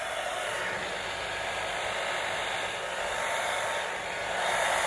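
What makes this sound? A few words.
hairdryer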